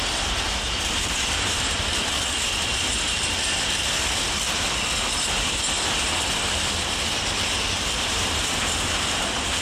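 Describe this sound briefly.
Container flat wagons of a long freight train rolling steadily past on the nearby track: a continuous rolling noise of steel wheels on rail, with clickety-clack and rattling from the wagons.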